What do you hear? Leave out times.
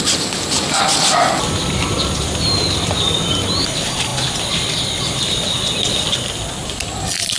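Outdoor ambience with a few faint bird chirps.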